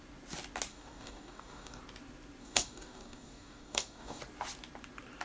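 Fingers handling a plastic external hard drive enclosure, picking at its rubber feet to look for hidden screws: a handful of faint clicks and taps, the sharpest about two and a half seconds in.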